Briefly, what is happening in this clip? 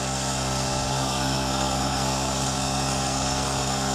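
1969 Solex 3800's 49.9 cc two-stroke single-cylinder engine running at a steady cruising speed under way, an even buzz that holds one pitch.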